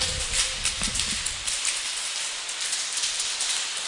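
A fast, irregular patter of sharp clicks and ticks from airsoft gunfire and BBs striking surfaces, with low thumps in the first second and a half.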